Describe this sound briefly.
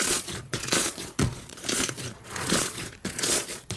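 Hands squeezing and pressing a large lump of glossy slime.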